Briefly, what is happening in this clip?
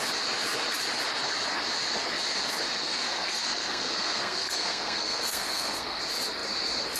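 Steady high-pitched trilling of an insect chorus, crickets, with scattered sharp clicks.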